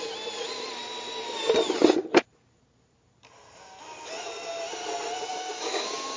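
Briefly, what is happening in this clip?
Cordless drill boring holes into a plywood panel: two runs of a steady motor whine, each ending in a short louder burst.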